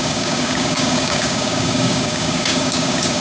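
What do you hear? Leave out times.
A few light clicks and taps from handling a Sony NEX-FS100 camcorder.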